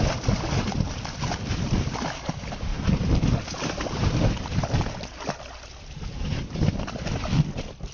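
Large trout sliding out of a stocking truck's release chute with a rush of water and thrashing at the surface, making a loud, continuous splashing. It eases off a little about five and a half seconds in.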